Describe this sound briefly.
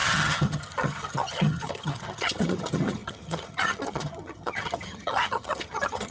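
Silkie and frizzle bantam Cochin hens clucking and pecking.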